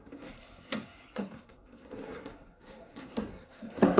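A large cardboard box being handled and shifted on a wooden table as it is opened: a series of short scrapes and rustles of cardboard, the loudest near the end.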